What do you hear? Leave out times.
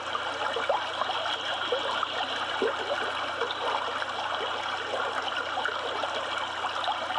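Yellowstone River flowing: a steady rush of running water.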